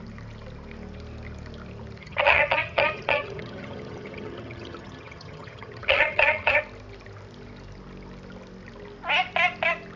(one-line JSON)
{"title": "Green House Hostel, Puli Township - Frogs chirping", "date": "2015-04-28 22:17:00", "description": "Frogs chirping\nZoom H2n MS+XY", "latitude": "23.94", "longitude": "120.92", "altitude": "495", "timezone": "Asia/Taipei"}